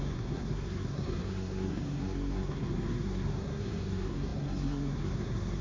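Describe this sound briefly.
Abrasive blast cabinet running on truck engine covers.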